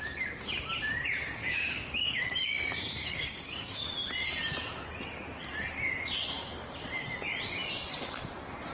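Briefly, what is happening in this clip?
Many small songbirds singing and chirping at once: a dense woodland chorus of overlapping high calls that swells and eases in waves.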